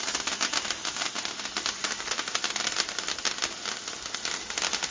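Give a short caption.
Hand-held ice sparkler burning, giving a dense, steady crackle of tiny popping sparks.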